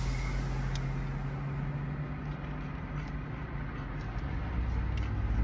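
A steady low rumble of a running car, heard from inside the cabin, with a few faint ticks.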